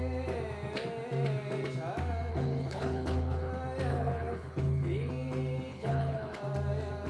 Le Village, Brénaz, France - 2019-05-25 raga de la nuit
raga de la nuit, avec mohan shyam